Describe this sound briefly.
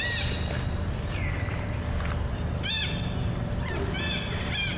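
Monkeys squealing.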